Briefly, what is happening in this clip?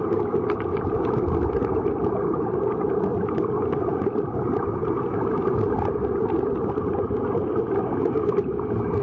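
Steady, muffled underwater rumble and gurgling of air bubbles as heard by a camera under water, with many faint crackles, while air streams from sea-walker diving helmets.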